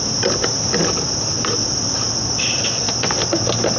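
Crickets trilling steadily, with a few sharp metallic clicks and taps from a 12 mm combination wrench working the battery hold-down nut.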